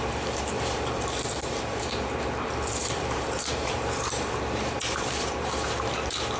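Close-up eating sounds: a person chewing a mouthful of raw leafy greens, with scattered short wet clicks and smacks over a steady low hum.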